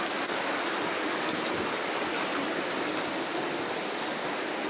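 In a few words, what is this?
water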